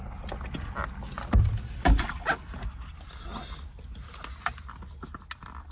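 Close-up eating sounds: chewing with small wet clicks and smacks. Two dull, heavy thumps come about one and one and a half seconds in.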